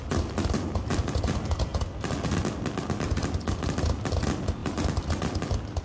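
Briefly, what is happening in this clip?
Fireworks going off in a rapid, continuous barrage of bangs with no real pauses between them.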